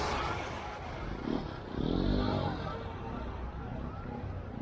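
Emergency-vehicle siren wailing in quick rise-and-fall cycles, about two a second, over light road traffic.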